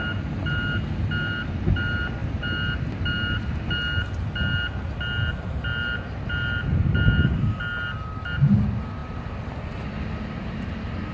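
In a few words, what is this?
reversing alarm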